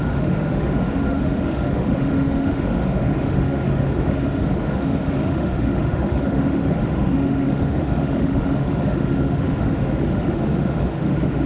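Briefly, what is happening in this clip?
Steady drone of a running thermal paper coating machine, its motors and rollers turning, with a low hum and a fainter higher tone held steady over an even machine noise.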